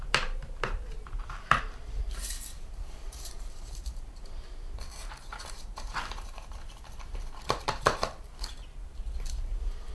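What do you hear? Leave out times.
Paintbrush stirring and scraping wet paint in a plastic palette tray, with scattered clicks and knocks of handling.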